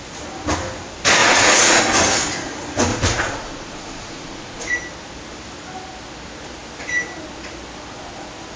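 Kitchenware being handled: a loud rattling clatter of knocks a little over half a second in, a shorter clatter about two and a half seconds in, then two small clinks later on.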